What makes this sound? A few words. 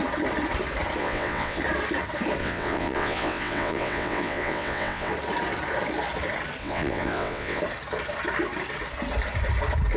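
washing machine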